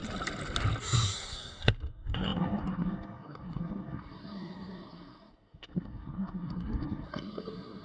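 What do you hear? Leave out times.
Underwater breathing through a diver's scuba regulator.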